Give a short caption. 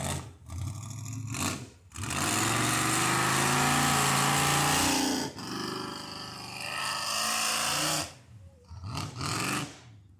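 Jeep engine revving hard in repeated surges, rising and falling, as it spins its mud tires through a mud pit.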